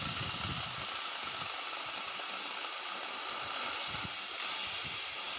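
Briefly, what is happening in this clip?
CNC oxy-fuel cutting torch burning through thick steel plate: a loud, steady jet hiss with an irregular low fluttering underneath.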